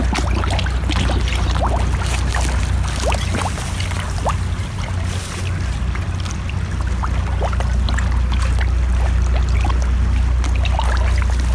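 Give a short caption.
A crowd of carp gaping at the water's surface, making a really noisy, constant patter of wet slurping and sucking smacks, many short clicks overlapping one another. A steady low rumble runs beneath.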